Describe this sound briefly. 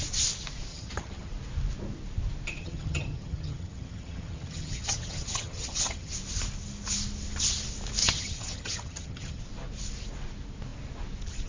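Oiled hands rubbing in quick strokes over the bare skin of a person's back during soft-tissue massage.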